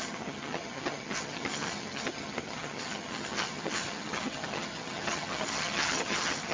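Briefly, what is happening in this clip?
Train of passenger coaches behind a diesel and a steam locomotive running along the track, its wheels clicking over the rail joints in a dense, continuous patter over a steady rumble.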